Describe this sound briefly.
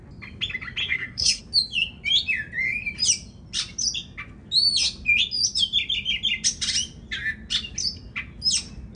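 Oriental magpie-robin singing in full: a loud, varied stream of whistles, fast chattering runs and swooping notes, delivered in phrases with short pauses between them.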